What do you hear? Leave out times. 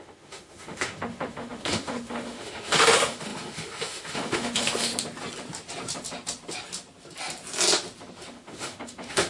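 Packing paper crinkling and rustling as a cardboard box of beer cans is unpacked by hand, with scattered knocks and scrapes of cardboard.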